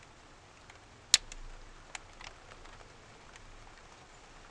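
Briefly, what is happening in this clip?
Sparse small clicks and taps of a hand working a plastic EVAP purge valve and its hose fitting, over a faint hiss of light rain.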